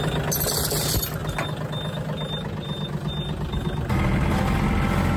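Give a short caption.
A vehicle engine idling.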